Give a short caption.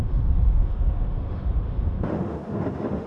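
Outdoor shipboard ambience, with wind buffeting the microphone in gusts of low rumble under a steady background hum and indistinct voices.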